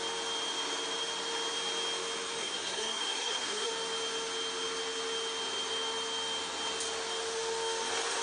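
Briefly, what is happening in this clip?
Upright bagless vacuum cleaner running steadily while pushed over carpet, its brushroll engaged: a constant motor whine at one fixed pitch with a thinner high whistle above it, and a couple of light clicks along the way.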